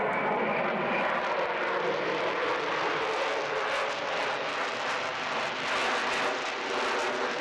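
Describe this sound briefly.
Concorde's four Olympus turbojet engines on approach: a continuous jet noise with a high whine that slowly falls in pitch.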